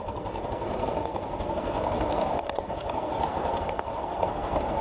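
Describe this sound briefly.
Ride-on live-steam Pacific (4-6-2) scale locomotive running under way, heard from on board: a rapid, steady mechanical clatter of the engine and its wheels on the rails.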